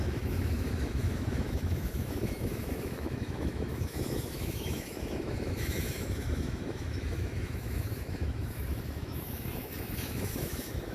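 Loaded double-stack intermodal well cars rolling past, a steady rumble of steel wheels on the rails.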